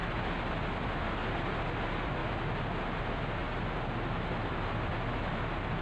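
Steady, even hiss of background noise with no other sounds standing out.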